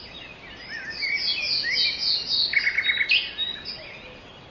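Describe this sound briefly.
Birds chirping and trilling.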